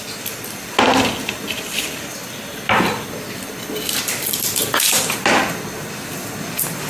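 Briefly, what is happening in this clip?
Garlic cloves being peeled by hand, the dry papery skins crackling and rustling, with four sharp knocks.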